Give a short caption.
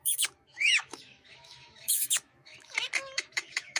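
Indian ringneck parakeets calling.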